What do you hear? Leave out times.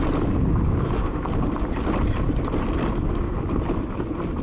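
Crossfire HJ250 dirt bike engine running under way on a rough dirt trail, its note rising and falling a little with the throttle, mixed with wind buffeting the microphone.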